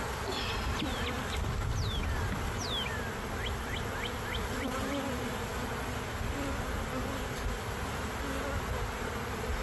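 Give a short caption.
Honeybees buzzing steadily in large numbers around an open, crowded beehive. A few light knocks from the wooden hive parts being handled.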